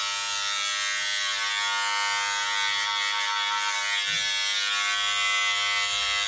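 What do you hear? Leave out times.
Wahl Senior hair clipper fitted with a 6 mm guard, running with a steady buzz while it roughs down the bulk of the beard on the side of the face.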